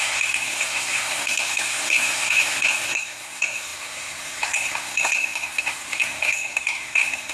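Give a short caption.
Blended spice paste sizzling as it is poured into a hot oiled wok.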